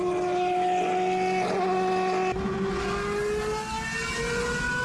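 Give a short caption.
Engine of an open-wheel Formula-style single-seater race car accelerating on the road.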